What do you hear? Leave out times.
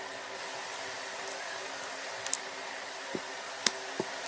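Plastic back cover of an Oppo A7 phone being pressed back onto its frame: a series of small, sharp clicks, about eight, as its clips snap into place, over a steady background hiss.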